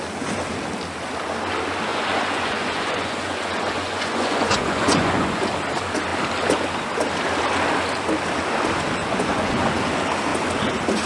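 Steady seaside wind with small waves washing below, an even rushing hiss, with a few faint short knocks about the middle.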